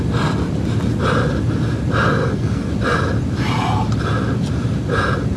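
A man breathing hard, panting about once a second as he recovers from exertion between sets of push-ups.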